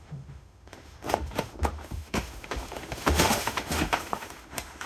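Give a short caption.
Wrapping paper crinkling and tearing as a Labrador puppy rips open a wrapped present.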